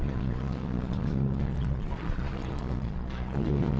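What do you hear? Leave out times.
Wind buffeting the microphone and water slapping around a small fishing boat, over a steady low hum, with scattered small ticks.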